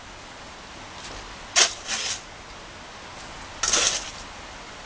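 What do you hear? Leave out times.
Boiled chicken pieces being lifted from a metal colander and set into a bowl.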